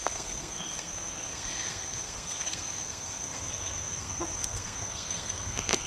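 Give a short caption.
Gloved hands digging and raking through loose garden soil to unearth potatoes: soft scraping with a few light knocks. A steady high-pitched insect drone runs underneath.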